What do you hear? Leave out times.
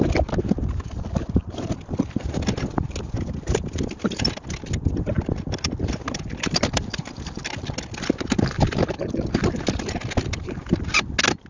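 Irregular knocks, bumps and footsteps on a camper roof as solar panels are handled and set in place.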